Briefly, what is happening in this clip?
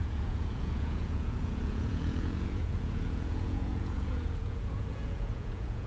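City street traffic: a steady low rumble of passing cars.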